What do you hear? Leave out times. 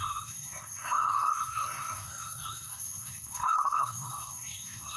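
Male zebra dove singing.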